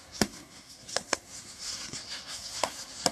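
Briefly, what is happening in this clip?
Aerial fireworks display.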